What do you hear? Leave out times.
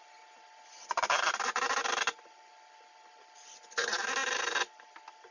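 Cordless drill/driver driving screws through a wood brace into the wall studs.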